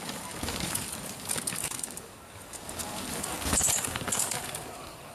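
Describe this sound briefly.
Cross-country mountain bikes passing on a dirt forest trail: tyres on the dirt and rattling clicks from the bikes.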